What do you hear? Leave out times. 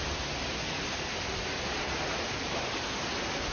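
Steady rushing hiss with no distinct events, like wind or flowing water outdoors.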